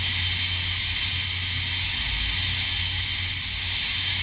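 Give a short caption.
SEPECAT Jaguar's Adour turbofan engine running steadily in a ground run: a high turbine whine over a low rumble.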